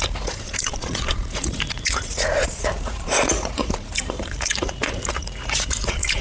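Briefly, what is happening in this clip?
Close-miked chewing of soft mashed rice and potato, with frequent sharp wet mouth clicks and smacks.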